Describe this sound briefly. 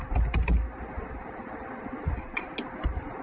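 Computer keyboard keys clicking irregularly as a date is typed in, with dull low thumps among the keystrokes and a faint steady hum underneath.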